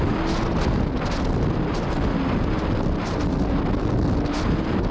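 Jet ski running on the water with heavy wind buffeting the microphone: a steady loud rush, with a faint engine drone coming and going underneath.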